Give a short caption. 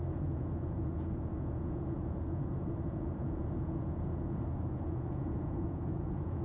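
Steady cabin noise inside a Boeing 737-800: a constant low drone of the engines and rushing air.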